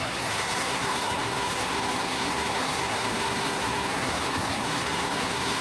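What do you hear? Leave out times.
Fire apparatus running in a firehouse bay.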